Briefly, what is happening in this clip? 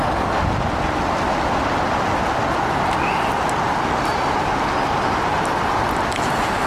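Gulls giving short calls now and then over a steady low rumble and hiss.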